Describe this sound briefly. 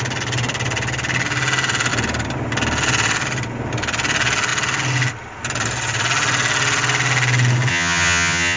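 A woodworking power tool running on wood with a steady motor hum and a harsh hiss, briefly easing off a few times.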